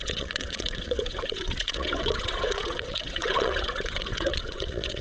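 Water sloshing and bubbling, heard underwater and muffled, with a steady scatter of small sharp clicks and crackles and a low rumble.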